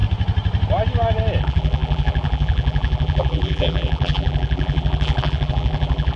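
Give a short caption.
A motor vehicle's engine idling close to the microphone, a steady fast low throb that does not change, with faint voices calling over it.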